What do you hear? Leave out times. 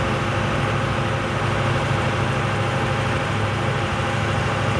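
Truck's International DT466 diesel engine running steadily while the crane's hydraulics retract an outrigger.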